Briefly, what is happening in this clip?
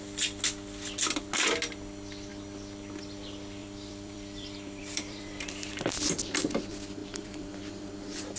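HMV 2020 record player's automatic changer running through its cycle after being started: scattered clicks and clunks from the mechanism over a steady hum.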